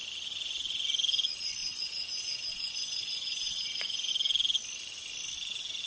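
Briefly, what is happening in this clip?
Crickets and other insects chirping in a field.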